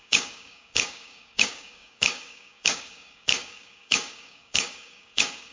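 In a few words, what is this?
ticking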